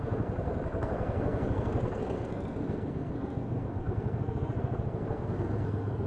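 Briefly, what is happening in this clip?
Motorcycle engine running at low speed with a fast, even pulsing, heard from on the bike itself.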